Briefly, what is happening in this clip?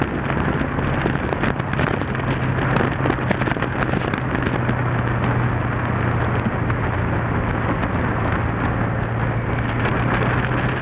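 Yamaha TDM motorcycle's parallel-twin engine running at a steady cruise, its low drone shifting only slightly in pitch, under a heavy rush of wind noise on the bike-mounted camera's microphone.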